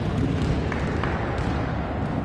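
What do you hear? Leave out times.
Echoing indoor sports-hall ambience: a steady wash of indistinct noise and voices, with a few sharp thuds of a volleyball being struck or bounced.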